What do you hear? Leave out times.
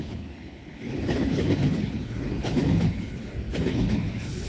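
Freight cars of a long Union Pacific double-stack container train rolling past, with a steady rumble and rhythmic clatter as the wheels cross the rail joints. A few brief high wheel squeals cut in.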